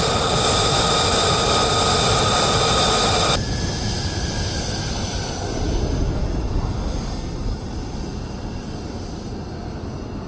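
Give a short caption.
F-35A fighter jets' Pratt & Whitney F135 engines running on the ground: loud, steady jet noise with a high-pitched whine.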